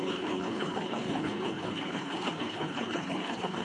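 A small motor running steadily with a fast, even chatter. It is heard as part of a film's soundtrack played through a hall's speakers.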